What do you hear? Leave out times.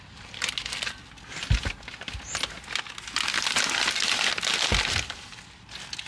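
Crinkling and rustling in several bouts.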